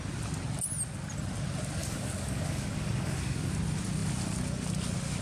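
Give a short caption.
Steady low outdoor rumble.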